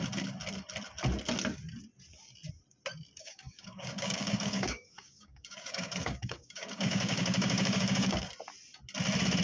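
Industrial sewing machine stitching in stop-start runs: several short bursts with brief pauses between, the longer and louder runs in the second half.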